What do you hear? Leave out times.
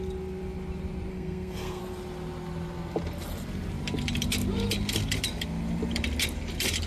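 A passenger train passes over the crossing.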